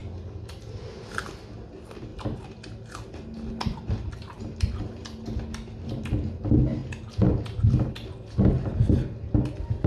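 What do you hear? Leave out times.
Close chewing and wet mouth clicks from eating rice by hand, with many small clicks throughout.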